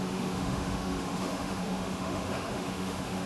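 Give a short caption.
Steady mechanical hum of a commercial kitchen, with a held low drone and now and then a sharp metal clink from pots and ladles.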